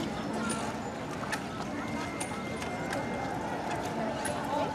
Barcelona, lake parc de la ciutadella
Barcelona, parc de la ciutadella, lake